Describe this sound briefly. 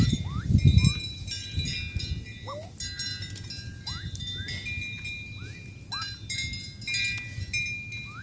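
Dusky-legged guans pecking corn kernels from the grass close to the microphone, giving bunches of dull low knocks, over a steady background of many short, thin bird chirps and high steady tones.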